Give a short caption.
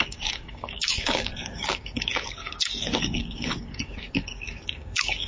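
Close-miked mouth sounds of someone eating steamed prawn, with wet chewing, smacks and crunchy clicks coming in bursts.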